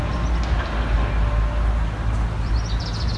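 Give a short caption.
Caterpillar 775E haul truck's V12 diesel engine idling, a steady low rumble.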